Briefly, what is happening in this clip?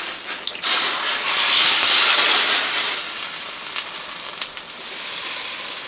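Loud hiss of steam that starts suddenly and slowly dies away.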